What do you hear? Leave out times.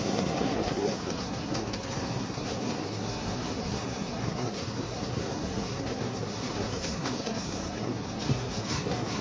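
Gloved hands squishing and kneading minced pork in a stainless steel bowl, with the crinkle of thin plastic gloves and small wet clicks over a steady background hiss.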